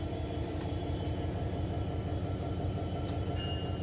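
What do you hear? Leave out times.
Diesel-electric locomotive engine running steadily under way, heard from inside the cab as a deep, even drone.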